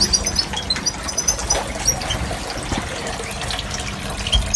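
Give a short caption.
Goldfinches and canaries twittering in quick clusters of short high chirps over a steady trickle of water from a garden birdbath fountain. A few knocks stand out.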